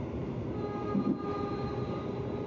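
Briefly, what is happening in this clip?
Passenger train running at speed, heard from its rear car: a steady rumble with regular clickety-clack knocks of the wheels over rail joints.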